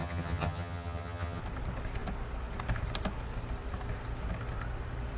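Typing on a computer keyboard: irregular key clicks, a few sharper ones about three seconds in, over a steady low hum.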